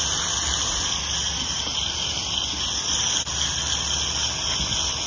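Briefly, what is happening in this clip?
Garden-hose sprayer throwing a fine mist of liquid lawn fertilizer over the grass: a steady hiss of spray.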